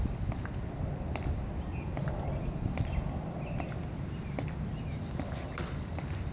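Metal-tapped shoes of ceremonial Tomb Guard sentinels clicking on the stone plaza in a slow, measured march, about one step every 0.8 seconds. Two louder, sharper clicks come near the end.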